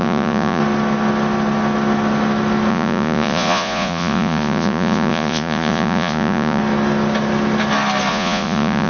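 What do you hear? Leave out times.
Agrinova Zakandra drum wood chipper's engine running at full throttle while chipping branches.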